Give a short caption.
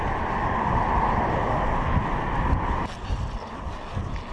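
Steady rush of wind on a GoPro action camera's microphone as a bicycle rides along a road, mixed with the noise of passing motor traffic.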